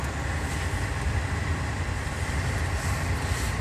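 Tesla Model S Plaid's cabin heating running with its heat pump working: the blower pushes warm air through the vents with a steady low rumble and airy hiss.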